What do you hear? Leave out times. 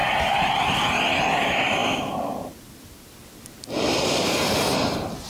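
A woman breathing audibly.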